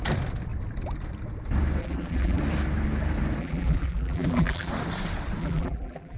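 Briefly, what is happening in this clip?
Mercury outboard motor running steadily on a small boat.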